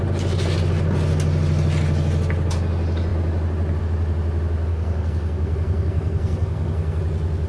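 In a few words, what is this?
motor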